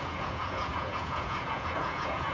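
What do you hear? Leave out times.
Standard Gauge tinplate toy trains running on metal three-rail track.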